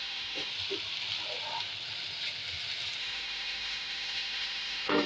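Spaghetti stir fry frying in a pan: a faint, steady sizzle. Near the end, a quick couple of sharp knocks.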